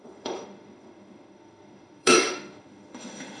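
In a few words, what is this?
whisk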